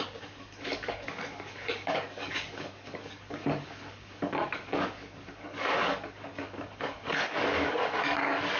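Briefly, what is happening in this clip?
Packaging being handled as a gimbal box is opened: cardboard and a black plastic inner tray being knocked, tapped and slid about, giving scattered sharp clicks and knocks.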